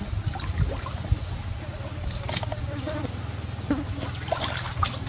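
Shallow stream water sloshing and trickling as hands reach and grope in it, with scattered small splashes and clicks. A steady high-pitched insect drone runs underneath.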